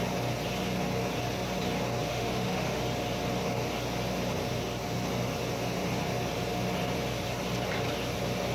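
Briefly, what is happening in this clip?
Table saw motor running steadily with an even hum.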